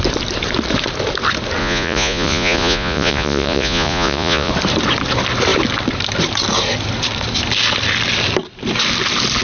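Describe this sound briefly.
Hands rubbing and kneading a wet spice paste into the skin of a whole raw duck: a busy run of wet squelches, smacks and rustles.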